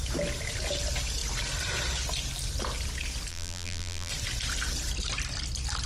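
Water running from a bathroom faucet into the sink while hands are washed under it, with small splashes. The flow stops near the end.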